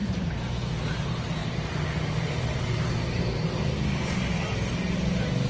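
Ducati V4R superbike's 998 cc V4 engine idling steadily with a deep, even note, getting slightly louder toward the end.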